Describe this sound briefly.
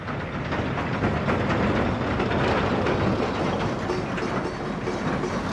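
Heavy Hino dump truck driving past on a rough dirt road.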